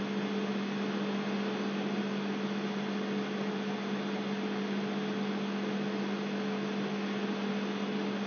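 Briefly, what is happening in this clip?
Steady electrical hum with a fainter higher overtone over a faint hiss, unchanging.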